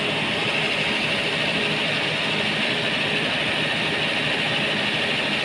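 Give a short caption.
Cummins 6BT diesel engine running steadily at constant speed, its belt drive and pulleys turning, with an even high-pitched whir over the engine note.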